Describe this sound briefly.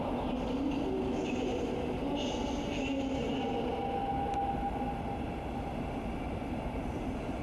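Interregio-Express passenger coaches rolling out of the station at low speed, with a steady rumble of wheels on rails.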